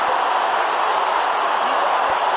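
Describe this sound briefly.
A large congregation praying aloud all at once, many voices shouting their prayers together and blending into one steady wash of sound with no single voice standing out.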